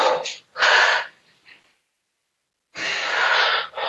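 A woman breathing hard from the effort of push-ups: two quick breaths, then after a pause of about a second and a half a longer breath out followed by a short one near the end.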